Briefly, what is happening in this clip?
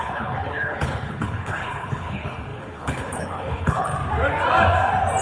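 Volleyballs being struck and bouncing on a hardwood gym floor: several sharp smacks.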